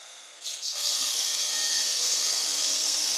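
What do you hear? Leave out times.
A handheld power tool running loud and high.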